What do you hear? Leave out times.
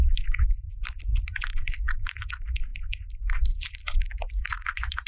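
A ground squirrel chewing a dandelion stem right up against a microphone: rapid, crisp crunching and nibbling that goes on continuously, over a low rumble.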